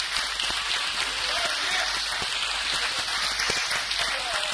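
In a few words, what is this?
audience applause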